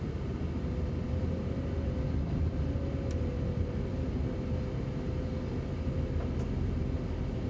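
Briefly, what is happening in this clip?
Electric train heard from inside the driver's cab while running: a steady rumble with a drawn-out whine that rises slightly in pitch, and a few faint clicks.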